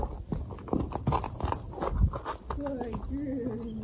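A horse walking on straw-covered dirt: a run of dull hoof steps and rustles through the first half, thinning out after about two and a half seconds.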